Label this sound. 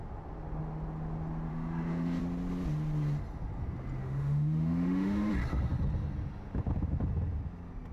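car engine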